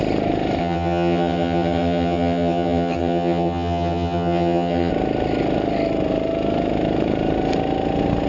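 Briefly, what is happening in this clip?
Go-kart engine heard from on board, running continuously. Its note rises and falls as the throttle opens and lifts.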